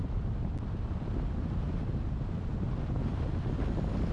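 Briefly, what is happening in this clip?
Steady, low wind rumble on the microphone of a camera mounted on a moving car, mixed with road noise.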